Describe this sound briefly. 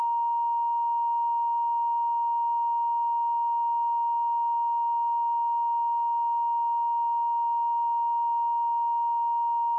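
Videotape line-up test tone played with colour bars.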